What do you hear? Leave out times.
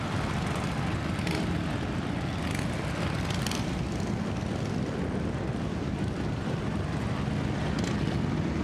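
A group of motorcycles running together, giving a steady low engine rumble that holds the same level throughout.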